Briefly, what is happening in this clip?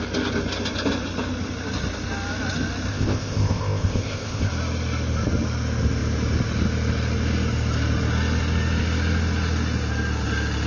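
New Holland 3630 tractor's diesel engine running under load as its front blade pushes soil.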